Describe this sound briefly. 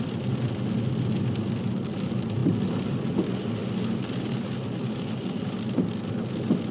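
Car driving on a wet road, heard from inside the cabin: a steady low engine and tyre rumble with a hiss of spray, and scattered light taps of rain on the car.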